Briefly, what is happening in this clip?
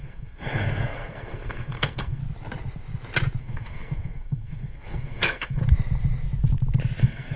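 Footsteps and rustling through dry grass, with irregular low bumps and scattered sharp crackles of handling noise on a handheld camera.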